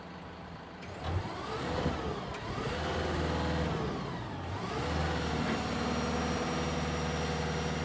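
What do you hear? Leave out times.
Caterpillar TH407C telehandler's diesel engine idling.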